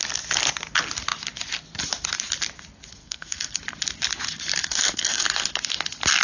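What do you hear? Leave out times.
Shiny foil wrapper of a Donruss basketball card pack crinkling and tearing as it is opened by hand.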